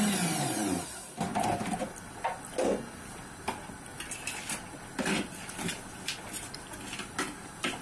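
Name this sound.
food processor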